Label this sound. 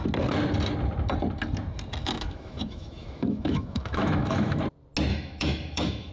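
hammer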